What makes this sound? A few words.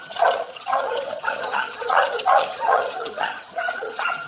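dog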